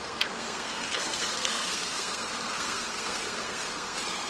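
Sausages sizzling on a gas grill over open flame, a steady hiss, with a sharp click of tongs against the grate about half a second in and a fainter one a little later.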